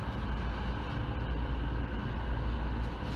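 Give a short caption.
Steady low hum of a commuter train standing at a station platform with its doors open.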